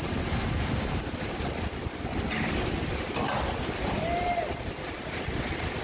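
Steady low rumble of a ro-ro ferry's machinery, with sharp knocks about two and a half and three and a half seconds in.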